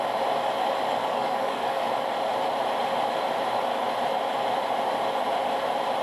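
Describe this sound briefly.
Metal lathe running steadily while turning a bushing held between centers: an even machine whir with a constant hum, unchanging throughout.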